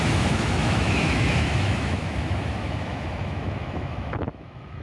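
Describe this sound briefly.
N700-series Shinkansen passing at speed.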